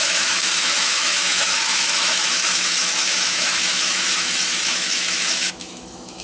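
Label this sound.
sizzling batter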